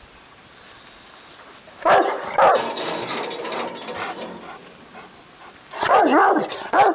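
Rottweiler barking: two deep barks about one and a half seconds in, then a quick run of about four barks near the end.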